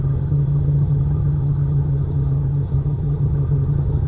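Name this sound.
rumble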